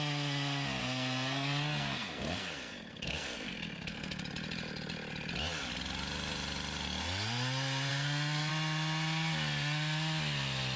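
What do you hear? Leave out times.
Husqvarna 372 two-stroke chainsaw with a 28-inch Sugihara bar, held at full throttle as it cuts through a eucalyptus log.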